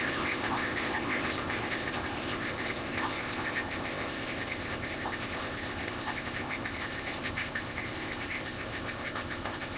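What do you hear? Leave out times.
Aquarium pump running: a steady hum under an even hiss, with small irregular crackles.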